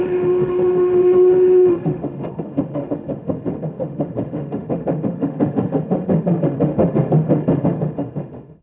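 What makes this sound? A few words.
steam locomotive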